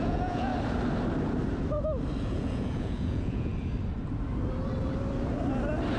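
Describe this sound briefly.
Roller coaster ride from on board: loud wind buffeting on the microphone and rumbling from the train, with riders yelling and whooping at intervals.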